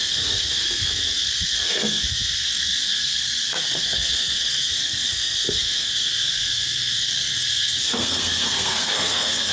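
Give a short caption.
Steady high-pitched drone of insects, with a few scattered sharp knocks.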